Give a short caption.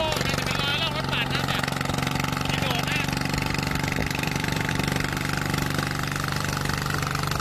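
Single-cylinder diesel engine of a walking tractor with cage wheels running steadily under load as it puddles a flooded rice paddy.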